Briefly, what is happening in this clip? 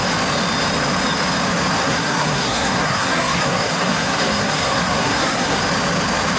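Hwacheon Hi-M G1 vertical machining center's spindle running at 14,000 rpm while a 4 mm end mill cuts graphite: a steady high whine over an even rushing noise, with faint high chirps coming and going.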